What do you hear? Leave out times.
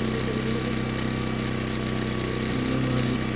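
Small motor of a homemade miniature paddy thresher running with a steady hum while rice stalks are fed into its hopper.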